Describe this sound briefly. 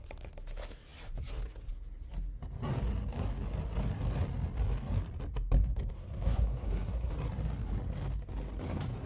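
Fingertips tapping rapidly and without pause on a stretched painting canvas, a dense patter of light clicks over a soft drum-like thud from the taut fabric, recorded very close to the microphone.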